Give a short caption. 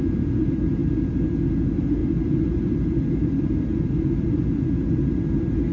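Steady low cabin noise inside a Boeing 737-800 in flight: the jet engines and air rushing past the fuselage, with a faint steady hum above it.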